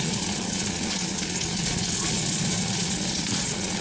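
Chicken roulades and garlic cloves frying in butter in a pan, a steady sizzle full of fine crackles, over a steady low hum.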